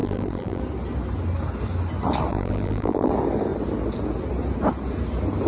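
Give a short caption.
Bellagio fountain water jets firing.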